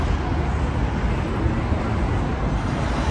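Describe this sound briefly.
Steady city street traffic noise: a low, even rumble of passing vehicles.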